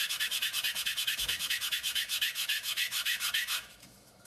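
Hand-sanding a small Depron foam piece with a scrap of sandpaper: quick, even back-and-forth scraping strokes, several a second, that stop abruptly near the end as the paper is lifted off.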